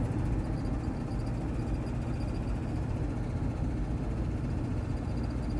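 Steady low rumble of a vehicle on the move, engine and road noise without change.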